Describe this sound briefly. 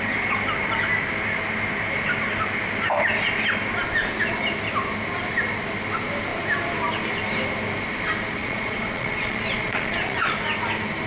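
Aseel hens and chicks feeding, with frequent short chirps and clucks throughout and a few sharp clicks.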